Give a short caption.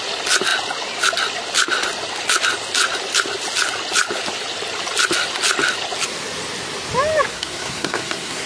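A knife chopping vegetable stalks on a wooden chopping board.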